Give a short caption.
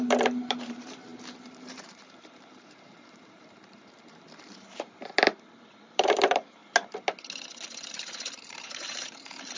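Powder and liquid being stirred briskly with a utensil in a metal saucepan.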